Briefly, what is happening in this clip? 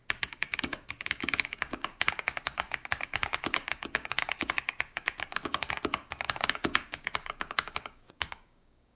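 Typing on a Keychron V1 Max mechanical keyboard with Gateron Jupiter Red linear switches, OEM-profile keycaps and untuned stock stabilizers, in a 3D-printed case with a base pad.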